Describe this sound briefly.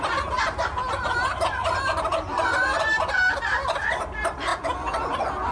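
A flock of buff-coloured hens clucking together, many short overlapping calls.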